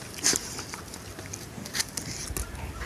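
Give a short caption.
Two young dogs play-fighting: scuffling and sharp clicks throughout.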